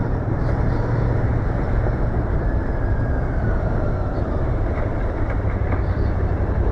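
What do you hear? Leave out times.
Royal Enfield Shotgun 650's 648 cc parallel-twin engine running steadily at cruising speed on the move, mixed with wind and road noise.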